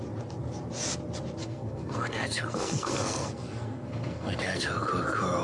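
A person whispering softly to a dog in two short phrases, about one and a half and four and a half seconds in, over the light rustle of hands rubbing its fur.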